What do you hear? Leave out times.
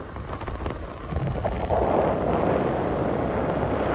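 Wind buffeting the microphone of a moving scooter, over the scooter's running engine and road noise.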